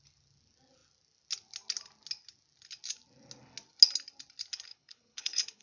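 Irregular metallic clicks and taps of hand tools and parts being worked on a motorcycle's exposed clutch assembly while it is tightened, starting about a second in.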